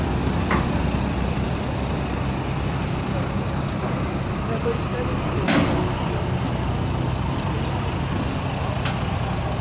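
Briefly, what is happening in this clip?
Heavy lorry engines running with a steady low hum in slow street traffic.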